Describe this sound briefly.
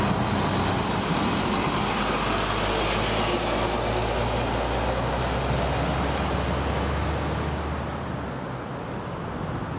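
Road traffic with heavy trucks driving past: diesel engines and tyre noise.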